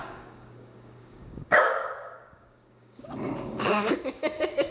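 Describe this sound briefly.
A corgi barking at its own reflection in a dark glass door: a few short, separate barks.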